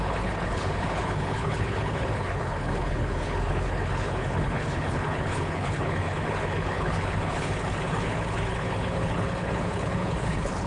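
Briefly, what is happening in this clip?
Scania CN270UB city bus driving, heard from inside the passenger cabin: steady engine hum and road noise.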